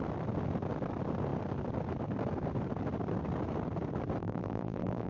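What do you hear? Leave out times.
A car driving along a road, heard from inside.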